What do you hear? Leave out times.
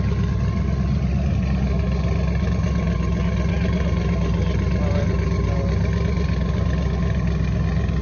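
Twin-turbo Camaro drag car's engine revving up and down.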